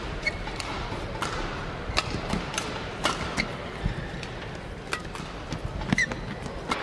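Badminton rally: sharp racket strikes on the shuttlecock every half second to a second, with short squeaks of shoes on the court over a steady arena background.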